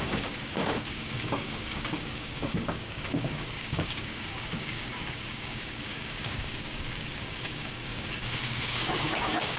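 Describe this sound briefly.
Sliced cabbage and onion sizzling in a frying pan as they are stir-fried and tossed with long wooden chopsticks.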